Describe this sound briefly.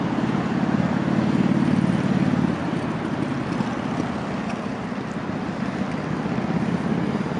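Road traffic in a city: cars passing with a steady rumble.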